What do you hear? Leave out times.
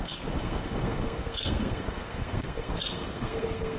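A small animal calling: four short, high chirps, evenly spaced, over a low rumble.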